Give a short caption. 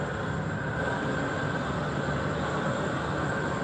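Gas glassblowing torch burning with a steady rushing noise and a faint steady whistle, heating the punty end of a glass piece.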